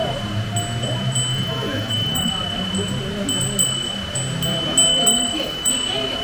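Wind chimes ringing, a steady high tone with a few stronger strikes about three and a half, four and a half and five and a half seconds in.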